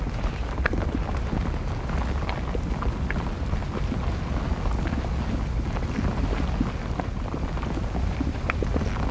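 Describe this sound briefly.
Volcanic eruption's deep, steady rumble with many small crackles and pops scattered through it, mixed with wind on the microphone.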